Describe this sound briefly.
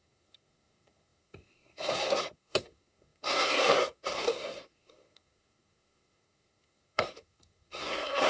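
Hands handling a diecast model reach stacker on its display base: three bursts of scraping and rubbing.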